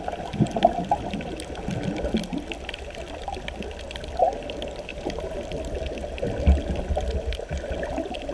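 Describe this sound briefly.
Muffled water sloshing and churning as picked up by a camera underwater.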